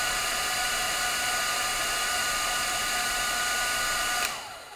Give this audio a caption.
Sound effects > Objects / House appliances
MACHAppl-Blue Snowball Microphone Hair Dryer, Turn On, Run, Turn Off, High Nicholas Judy TDC
A hair dryer turning on, running at high and turning off.
Blue-brand, Blue-Snowball, hair-dryer, high-speed, run, turn-off, turn-on